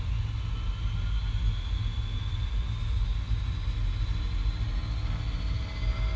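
A C-130T Hercules' Allison T56 turboprop engine spooling up during start, a whine rising steadily in pitch over a steady low rumble.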